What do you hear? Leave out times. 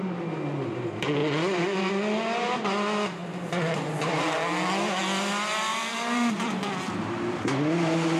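Rally car engines at full throttle, Citroën DS3s among them, passing one after another. The pitch rises hard through each gear and drops sharply at every shift, several times over.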